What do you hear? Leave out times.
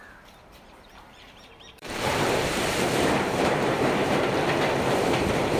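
Cyclone storm noise.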